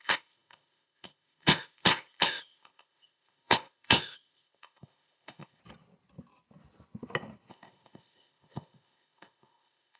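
A small hammer tapping a steel pin punch to drive a tight pin out of an HW30S air rifle's action: seven sharp metallic clinks in quick pairs and triplets. These are followed by lighter clicks and handling noise as the punch is repositioned.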